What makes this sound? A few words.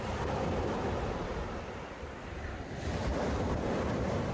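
waves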